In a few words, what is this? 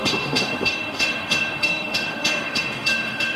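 crossing bell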